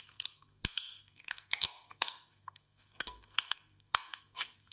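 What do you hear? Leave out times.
Scissors snipping through a thin aluminium beer can and the can's metal crinkling and tearing as it is peeled off a set cement cast. Irregular snips and crackles.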